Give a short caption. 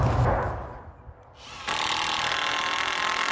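Cordless drill driving a screw into lumber.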